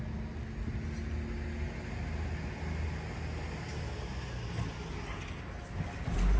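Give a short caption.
A steady low rumble of a train and traffic in the distance.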